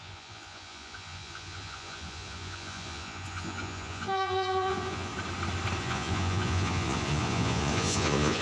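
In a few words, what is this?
train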